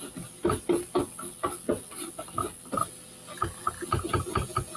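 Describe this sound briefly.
Paintbrush scrubbing paint onto a cardboard box in quick back-and-forth strokes, in two busy bouts.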